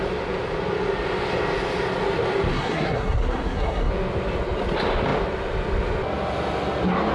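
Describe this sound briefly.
John Deere 160G excavator's diesel engine running steadily with a hydraulic whine as its bucket pulls at a cinder-block wall.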